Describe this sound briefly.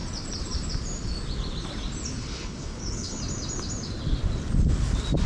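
Small songbirds singing, repeated short chirps and trills over a low rumble of outdoor noise.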